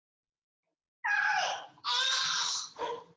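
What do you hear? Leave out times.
A woman breathing hard through dumbbell deadlift repetitions.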